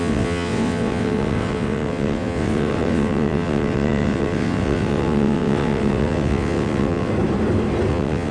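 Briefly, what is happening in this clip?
A CSX intermodal freight train's double-stack container well cars rolling past, with a steady, loud noise of wheels running on the rails.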